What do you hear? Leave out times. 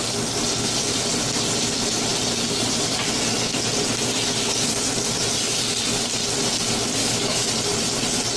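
Beef short ribs searing in hot olive oil in a frying pan: a steady sizzle as the meat seals and caramelizes.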